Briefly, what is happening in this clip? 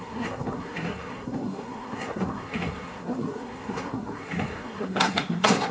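Epson EcoTank ET-8550 inkjet photo printer printing, its printhead carriage shuttling back and forth in a quiet, even rhythm of passes.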